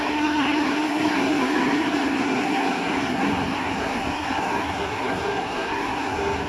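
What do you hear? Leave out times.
Combine harvester running while harvesting, a steady mechanical din with several whining tones that drift slightly lower, fading a little as the machine moves away; the uploader puts the noise down to a loose feeder-house chain.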